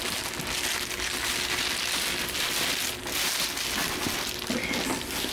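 Clear plastic wrapping crinkling and a cloth dust bag rustling as a plastic-wrapped handbag is pulled out of the drawstring bag, in irregular swells.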